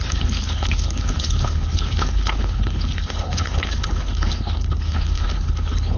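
Live whitebait flicking and wriggling in the mesh of a lifted whitebait net, an irregular scatter of small quick ticks and patters over a steady low rumble.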